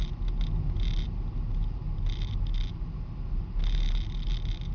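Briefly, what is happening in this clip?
Car driving on a country lane, heard inside the cabin: a steady low rumble of road and engine noise.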